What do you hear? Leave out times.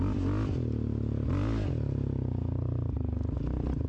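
ATV engine running under changing throttle, its pitch rising and falling, with repeated rattles and knocks as the quad bounces over a rough, rutted dirt track.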